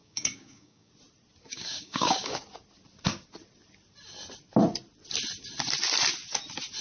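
A metal spoon clinking against a small ceramic bowl a few times, the loudest clink about four and a half seconds in, between stretches of scraping and rustling as ingredients are spooned out and handled.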